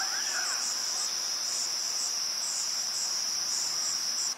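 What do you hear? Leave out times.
Night insect chorus of crickets.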